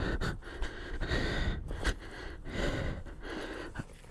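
A person breathing hard close to the microphone, a gasping breath every half second to second, over a steady low rumble.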